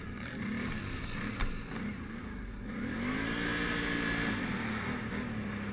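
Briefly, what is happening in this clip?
Can-Am Renegade 800 ATV's V-twin engine running under way, revving up and down with the throttle.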